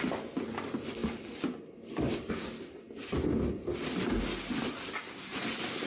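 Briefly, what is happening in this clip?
Plastic packaging and cardboard being handled as a boxed blender is unpacked: irregular crinkling and rustling of a plastic bag and bubble wrap, with occasional knocks of the box.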